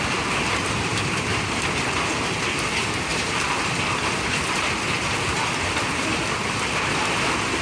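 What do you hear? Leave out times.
Hailstorm: a steady hiss of heavy rain and hail, with scattered sharp ticks.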